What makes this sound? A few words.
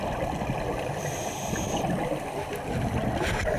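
scuba bubbles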